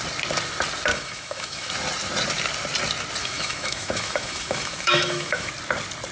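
Wooden spoon stirring and scraping eggs frying in a stainless steel pot, over a steady sizzle, with scattered clicks of the spoon on the pot and one sharper knock about five seconds in.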